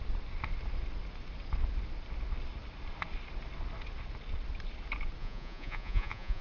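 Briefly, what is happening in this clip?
Specialized FSR Pro full-suspension mountain bike rolling along a dirt singletrack, heard from a helmet-mounted GoPro HD: a steady low rumble with a few light clicks and rattles at uneven intervals as the bike goes over the trail.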